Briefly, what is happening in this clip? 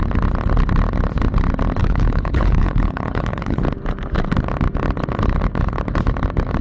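Wind rushing over the microphone of a camera on a moving bicycle, a loud steady roar, with frequent small rattles and knocks as the bike rides over the path surface.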